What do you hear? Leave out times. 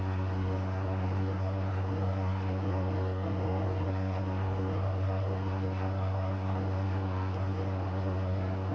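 International 1256 tractor's turbocharged six-cylinder diesel running steadily under load while pulling a New Holland 790 forage harvester chopping standing corn: a continuous deep engine drone mixed with machinery noise.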